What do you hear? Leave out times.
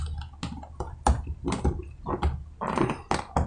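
Small screwdriver turning screws into a plastic brushcutter throttle-handle housing: faint, irregular clicks and knocks of the metal tip and the plastic case.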